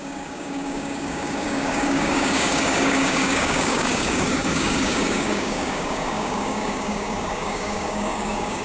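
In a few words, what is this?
train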